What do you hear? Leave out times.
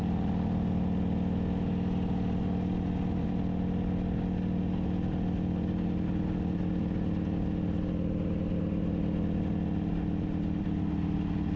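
Harley-Davidson trike's V-twin engine running at a steady pitch.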